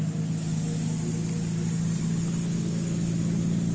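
Nissan Skyline R34 GT-R's RB26DETT twin-turbo straight-six idling steadily, very quiet and smooth.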